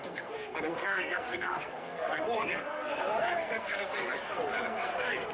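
Boxing crowd shouting and yelling, many voices overlapping into a steady din.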